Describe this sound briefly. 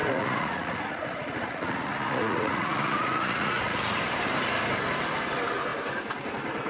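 Yamaha R15 single-cylinder motorcycle engine running at low speed.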